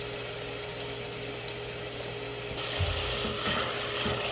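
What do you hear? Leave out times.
Onions and ginger-garlic paste sizzling steadily in oil in an aluminium pot.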